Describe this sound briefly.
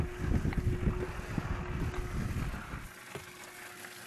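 Steady mid-pitched electric hum from a small motor on the fishing boat.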